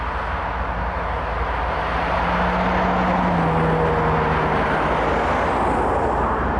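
A freight train's cars rolling past on the rails, a steady roar with a low rumble underneath. A faint tone drops slightly in pitch near the middle.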